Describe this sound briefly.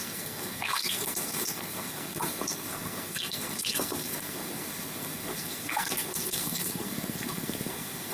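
A hedgehog sniffing and moving about on a towel.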